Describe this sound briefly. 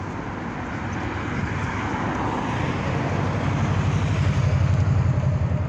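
Road traffic.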